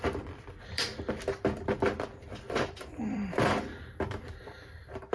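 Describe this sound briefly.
Hard plastic knocking and clicking as a plastic Beyblade stadium bowl is shifted on a table and its tight snap-in plastic foot pegs are pushed into place. Irregular sharp thunks, a few of them louder.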